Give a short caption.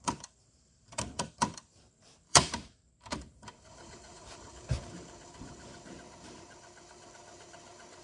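Technics RS-T22 cassette deck's piano-key transport buttons clicking and clunking several times as they are pressed.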